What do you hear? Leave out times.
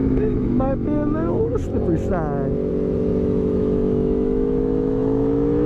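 Aprilia RSV4 Factory's V4 engine at road speed, its pitch rising and falling again and again as the throttle is rolled on and off through a run of curves, with wind noise over it.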